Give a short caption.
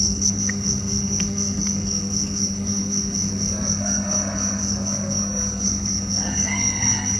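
Crickets trilling steadily at a high pitch over a low steady hum, with a few short pitched calls coming and going.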